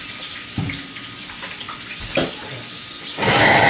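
A couple of light knocks, then an electric kitchen blender switched on about three seconds in, running loud and steady as it purées a raw chilli and tomato relish.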